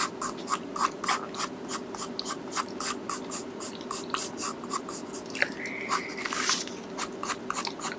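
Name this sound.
coloured pencil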